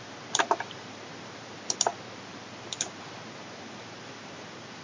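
Computer mouse buttons clicking: three quick groups of two to four sharp clicks about a second apart, over faint room hiss.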